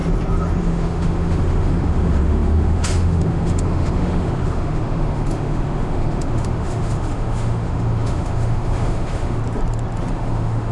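Isuzu city bus engine and road rumble heard from inside the cabin at the front while the bus drives along. A steady low hum throughout, with a sharp click about three seconds in and a few light ticks later.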